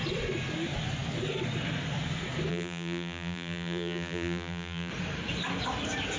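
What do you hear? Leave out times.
A dove cooing over and over.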